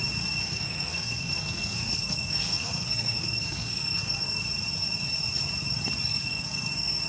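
A steady, unbroken high-pitched insect drone over a low, constant rumble.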